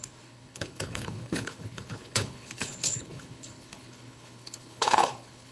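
Hornady Lock-N-Load AP progressive reloading press in use on .45 ACP: a run of quick metallic clicks and clinks as brass and bullets are handled at the shell plate, then a louder clatter about five seconds in as the press is cycled.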